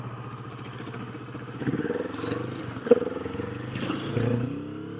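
Kawasaki Vulcan S parallel-twin engine running at low revs, then rising in pitch near the end as the bike pulls away, with a sharp click about three seconds in.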